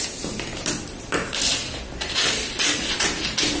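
Scissors cutting through a paper pattern: a series of crisp snips, roughly two a second, as the blades close through the stiff paper.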